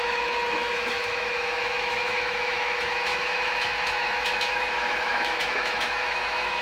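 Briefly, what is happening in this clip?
Sound-fitted Accurascale Class 92 model electric locomotives running along a model railway with freight wagons.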